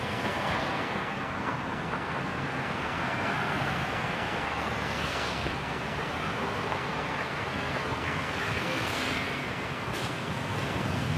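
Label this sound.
street traffic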